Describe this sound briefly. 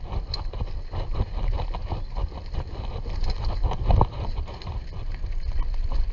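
Mountain bike ridden along a dirt trail: a continuous rumble from the tyres, with rattling and many sharp knocks from the bike over bumps.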